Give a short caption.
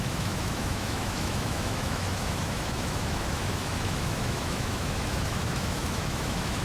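Heavy rain falling steadily: a dense, unbroken hiss with plenty of low-end weight and no separate drops or thunderclaps standing out.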